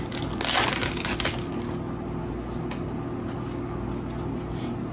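Foil wrapper of a Pokémon booster pack crinkling and tearing as it is opened, a short burst of crackling about half a second in that dies away after a second or so. A faint steady hum sits underneath.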